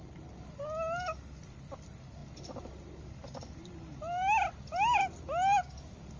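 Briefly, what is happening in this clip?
Baby monkey crying.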